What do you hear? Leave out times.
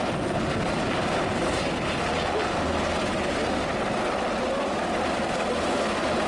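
UH-60 Black Hawk helicopters flying low overhead and setting down, their rotors and engines making a loud, steady noise.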